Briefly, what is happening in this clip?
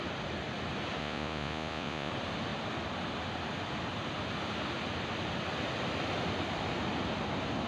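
Large ocean waves breaking and washing over a rocky shore.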